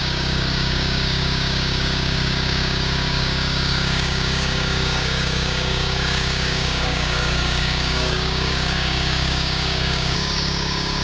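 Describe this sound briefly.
Small single-cylinder lawnmower engine on a homemade rotary mower, running steadily while its blade cuts down potato tops.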